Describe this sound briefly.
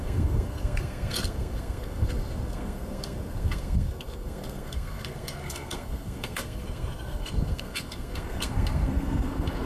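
Metal clicks and clatter from a shotgun being handled and worked during cleaning.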